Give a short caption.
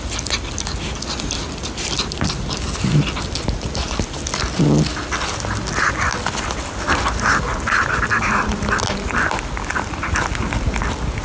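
Domestic cat eating a dead pigeon, chewing and biting at the raw flesh, with irregular sharp clicks.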